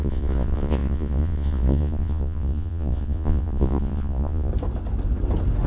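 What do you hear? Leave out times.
4x4 vehicle driving over a rough, unsurfaced off-road track: a steady low rumble with many scattered knocks and clatters from the wheels and suspension, and some wind noise on the microphone.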